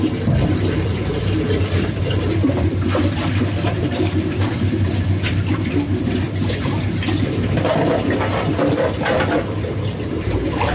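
Kitchen tap running steadily, with a few sharp knocks and clinks of dishes about seven and a half to nine and a half seconds in.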